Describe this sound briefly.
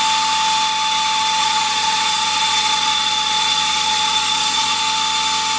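Air-powered die grinder with a tiny grinding wheel, running with a steady high whine and air hiss as it grinds the jaws of a worn, bell-mouthed three-jaw chuck to true them.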